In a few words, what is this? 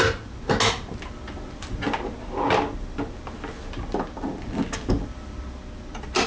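rice cooker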